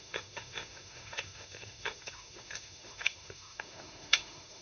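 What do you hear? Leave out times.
Close-miked eating sounds of chicken biryani eaten by hand: wet chewing and mouth smacks, with fingers working through the rice, heard as a scatter of short irregular clicks.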